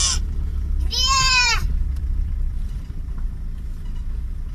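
A car engine idling, heard as a low hum from inside the cabin. Over it come two short high-pitched calls, each rising then falling in pitch: one at the very start and another about a second later.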